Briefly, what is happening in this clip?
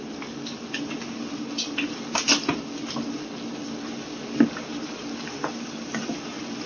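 A utensil stirring food in a frying pan, with scattered clinks and scrapes against the pan.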